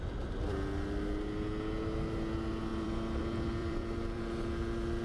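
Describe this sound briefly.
Rieju MRT 50's two-stroke 50cc single-cylinder engine (Minarelli AM6), derestricted with its stock exhaust, running under steady cruise while riding.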